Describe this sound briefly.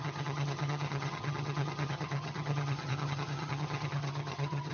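Portable CNY embroidery machine running an embroidery test: the needle stitches rapidly over a steady motor hum, with a faint whine that rises and falls as the hoop moves.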